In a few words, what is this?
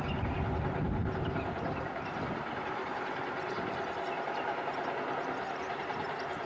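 ambient noise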